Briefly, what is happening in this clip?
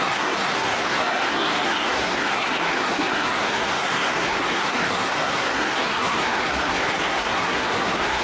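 Steady, even rushing background noise in the open air.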